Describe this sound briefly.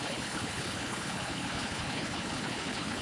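Sawmill band saw running steadily while its blade rips lengthwise through a teak log.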